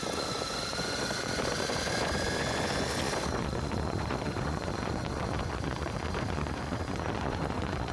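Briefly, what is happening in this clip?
Honda CB250R's single-cylinder engine heard from the saddle while riding.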